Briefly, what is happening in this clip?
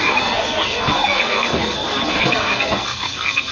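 Animal calls: short chirps repeating in clusters over a steady high whine.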